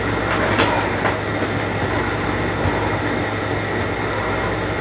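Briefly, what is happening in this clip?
Spirit box sweeping radio stations.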